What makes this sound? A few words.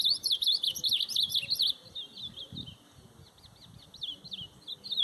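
songbird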